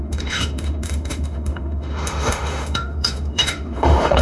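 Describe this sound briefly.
Chopsticks scraping and clinking against a ceramic plate as the last of the noodles are shovelled in.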